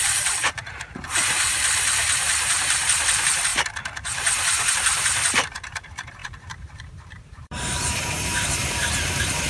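A steady hiss that drops out briefly three times, then, from about 7.5 seconds in, the light, fast, even clatter of a homemade syringe engine with a CD flywheel, run by air blown through its brass inlet tube, over a rush of breath.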